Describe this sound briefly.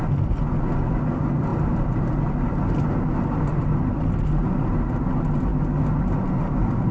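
Steady road noise of a moving car heard from inside its cabin: tyres on asphalt and the engine humming at an even speed.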